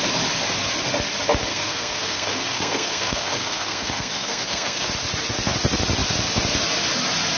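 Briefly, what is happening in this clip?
Soybean-processing machinery running with a loud, steady rushing noise that has no clear pitch, as soybeans are poured into it.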